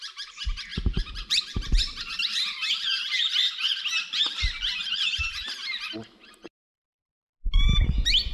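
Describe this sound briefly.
A flock of plum-headed parakeets chattering and squawking in a dense, continuous chorus of rapid notes.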